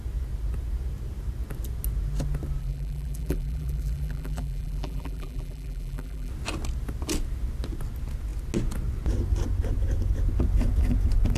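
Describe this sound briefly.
Small clicks, taps and scratches of a precision screwdriver, plastic spudger and fingers on an iPhone 12's metal brackets and logic board during reassembly, scattered irregularly.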